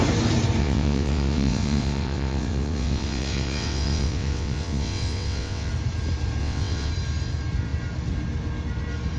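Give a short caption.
GE C44-9W diesel locomotives working as distributed power on a BNSF freight train pass by, their engines running with a deep drone over the noise of wheels on the rails.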